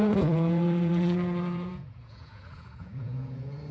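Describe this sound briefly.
Rally car engine at high revs, the pitch holding and stepping through gear changes.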